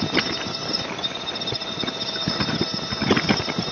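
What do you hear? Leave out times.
Freeway riding noise picked up by a camera mounted on a motorcycle: a dense run of irregular knocks and rattles over a steady hum of engine and road, with a thin high whine.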